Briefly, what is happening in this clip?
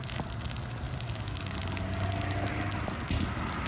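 Burning car and dry roadside grass crackling, with scattered small pops over a low steady rumble.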